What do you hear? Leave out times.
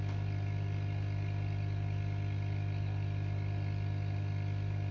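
Steady low electrical hum with fainter higher overtones, unchanging throughout.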